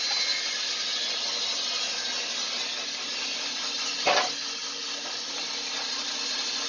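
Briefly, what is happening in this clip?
Wood-Mizer LT15 portable band sawmill running and sawing through a log: a steady motor hum under the hiss of the band blade cutting wood.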